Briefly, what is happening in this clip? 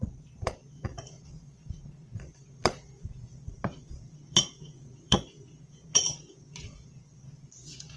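Metal spoon stirring in a glass mason-jar mug, clinking irregularly against the glass many times.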